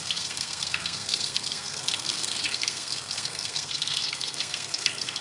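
Chicken strips deep-frying in hot oil in a turkey-fryer pot, giving a steady crackling sizzle.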